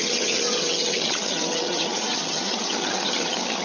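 Oil sizzling in a wok on a gas burner, a steady hiss that slowly fades.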